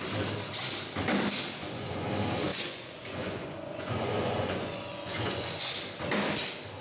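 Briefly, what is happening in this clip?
2D CNC flat-steel bending machine working 3×8 mm flat steel strip.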